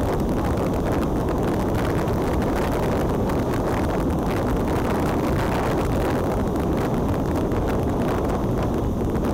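Loud, steady wind rush buffeting the microphone of a wing-mounted action camera in flight, with the drone of the RC plane's battery-powered electric motor and propeller underneath.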